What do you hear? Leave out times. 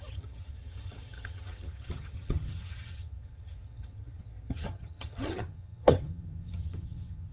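Hands unboxing a sealed Panini Flawless card box: a knife cutting the seal, the white cardboard outer box rubbing and sliding off the aluminium briefcase inside, with scattered clicks and a few knocks.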